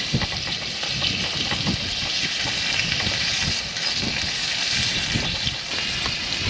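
Slices of meat sizzling steadily on a small iron griddle heated by solid charcoal, with light knocks scattered through it.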